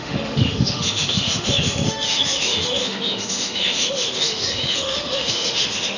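Small aviary birds (Bourke's parakeets, Bengalese finches and canaries) chirping and twittering continuously, with a few lower calls in the first couple of seconds.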